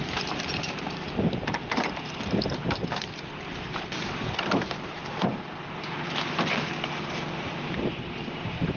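Truck diesel engine idling steadily, with scattered knocks and clunks as someone climbs up into the cab.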